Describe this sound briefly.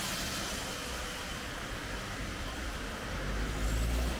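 Road traffic with vehicle engines running.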